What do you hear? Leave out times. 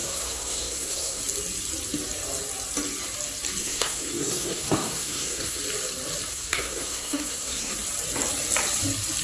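Sliced onions, garlic and chillies sizzling in a nonstick frying pan while being stirred, the wooden spatula knocking lightly against the pan now and then.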